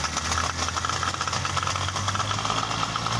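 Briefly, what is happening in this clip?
40 hp Yamaha outboard motor, running with its cowling off, being pull-started.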